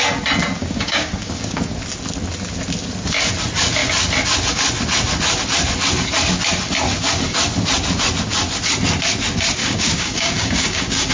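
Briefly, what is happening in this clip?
A shallot being grated on a flat metal grater.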